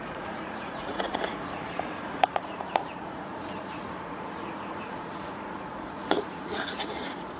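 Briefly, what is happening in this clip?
A spoon knocks a few times against small wooden spice pots.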